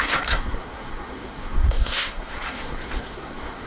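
Fingers handling the small metal and amber-taped end of a laptop LCD's cable, making crinkling and light clicking sounds: a quick cluster of crackles at the start and a sharper crinkle about two seconds in, over a steady background hiss.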